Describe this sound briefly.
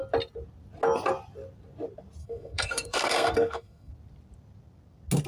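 Metal clinks, clicks and knocks of a wrench and loose engine parts being handled on a partly dismantled Yanmar TF160 diesel, coming in scattered bursts with short pauses between them.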